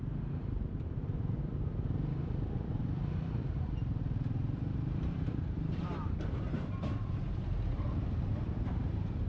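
Motorcycle tricycle engine running steadily with street traffic around it. Brief voices cut in about six seconds in.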